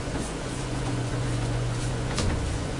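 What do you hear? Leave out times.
Steady low hum of room noise, with a few faint clicks and light sounds of a paintbrush working paint on the palette and canvas.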